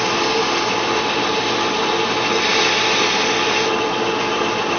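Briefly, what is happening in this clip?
Metal lathe running under power while turning down a small steel tube in a four-jaw chuck.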